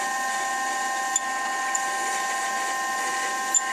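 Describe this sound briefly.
Denford Orac CNC lathe spindle turning at 770 rpm while a tailstock-mounted 29/64-inch twist drill cuts into a spinning EN16T steel cylinder blank: a steady high-pitched whine with occasional sharp clicks.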